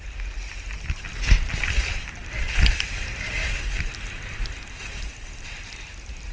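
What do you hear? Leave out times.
Skis swishing through deep powder snow on a downhill run, the hiss swelling and fading with each turn.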